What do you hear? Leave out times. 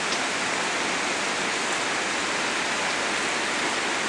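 Rain falling steadily, a continuous even hiss with no let-up.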